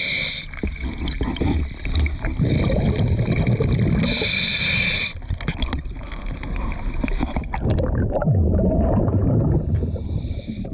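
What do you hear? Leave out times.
A diver breathing through a regulator underwater.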